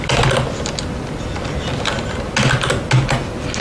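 Two short flurries of computer keyboard and mouse clicks, one about a third of a second in and another from about two and a half seconds in, then a single click near the end.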